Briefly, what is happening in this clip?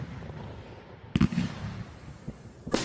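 A 318-shot Corona Killer 2.0 firework cake firing.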